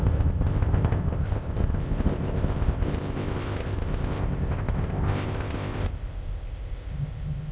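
Wind rushing over the microphone of a motorcycle riding at speed, with the bike's engine underneath. About five and a half seconds in it changes abruptly to a quieter stretch where the motorcycle's engine hum is heard, rising slightly in pitch.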